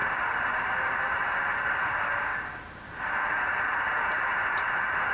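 Elecraft KX3 transceiver's receiver audio on the 40-metre band: steady band noise and static hiss through its loudspeakers. It fades almost away about two and a half seconds in as the AF gain is turned down, then comes back as it is turned up again, with two faint clicks a little later.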